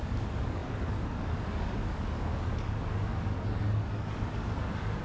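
Traffic noise on a busy city street, with a steady low hum of vehicle engines under the general street noise.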